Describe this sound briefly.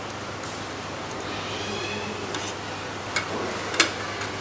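Street-food stall ambience.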